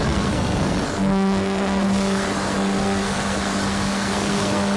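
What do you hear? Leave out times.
Onboard sound of a radio-controlled Extra 330L model plane in flight: the motor and propeller drone over heavy wind rush on the microphone.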